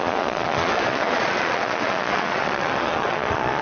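Steady, even background noise of the match broadcast's stadium ambience, with no distinct events, easing slightly over the few seconds.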